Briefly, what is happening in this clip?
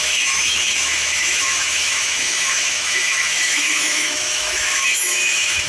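Electric angle grinder with a yellow abrasive disc, running with a steady high-pitched whine as it grinds a metal motorcycle grab handle. The rasp swells and eases as the disc is pressed on and lifted.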